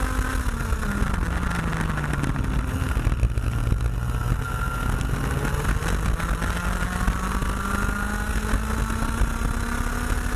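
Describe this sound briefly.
IAME X30 125cc two-stroke kart engine heard from onboard at racing speed. Its pitch climbs slowly as the kart picks up speed along each straight.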